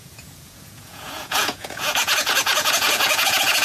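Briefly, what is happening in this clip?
Treadle fretsaw cutting through stacked pear-wood plywood fret panels along their join line.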